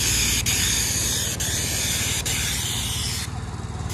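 Asphalt sealcoat spray wand hissing as liquid sealer is sprayed onto a driveway, over a steady low drone. The spray cuts off about three and a half seconds in.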